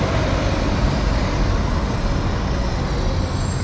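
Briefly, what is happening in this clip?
Street traffic with heavy diesel trucks passing.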